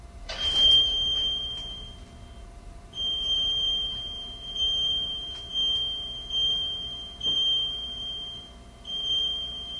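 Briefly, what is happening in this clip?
High-pitched piezo earthquake alarm (Quake Alarm) going off, set off by the shaking of a small earthquake.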